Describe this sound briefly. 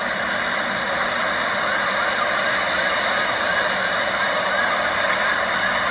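Steady outdoor background noise from a parked car's open window, heard through a phone's small speaker, thin and without bass; no gunshots stand out.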